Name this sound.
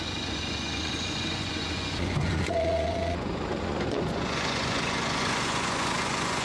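diesel engine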